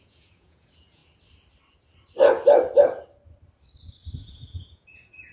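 A dog barks three times in quick succession about two seconds in. Faint high bird chirps and a low rumble follow later.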